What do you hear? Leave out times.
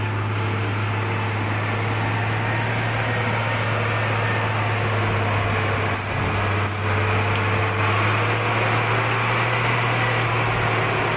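Engine of a modified log truck running under way.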